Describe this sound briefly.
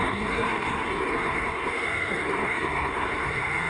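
Small open-wheel race car's engine revving up and down.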